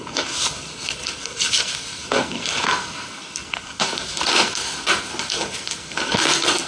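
Irregular light clicks, taps and rustles, starting about half a second in, with the sharpest click near the middle and a denser run of taps near the end.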